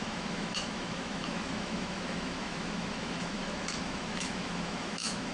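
A handful of sharp clicks and ticks from a new red conventional fishing reel being handled and worked in the hands, spread irregularly, the loudest about five seconds in, over a steady low hum.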